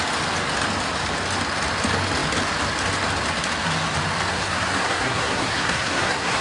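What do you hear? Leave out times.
Model trains running on a layout: a steady whirr of the small locomotive motors with the rumble of the wheels over the track.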